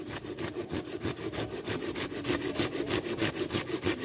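Hand pruning saw cutting through a branch of a serut (Streblus asper) bonsai, with quick, even back-and-forth strokes, about four to five a second.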